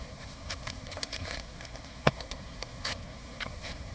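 Irregular clicks and taps of a ratchet and socket extension working bolts under a car, with one sharper knock about two seconds in.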